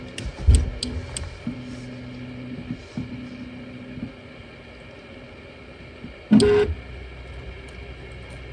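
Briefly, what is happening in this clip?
Cooling fans of an idle Ender 3 V2 3D printer running steadily with a low hum.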